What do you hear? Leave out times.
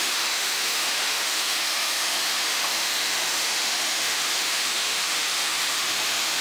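Steam locomotive hissing loudly and steadily as it vents steam while moving slowly past at close range.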